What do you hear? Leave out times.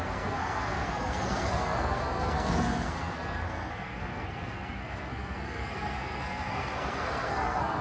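Street traffic.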